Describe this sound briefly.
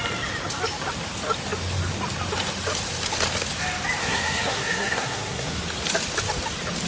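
Gamefowl hens clucking quietly.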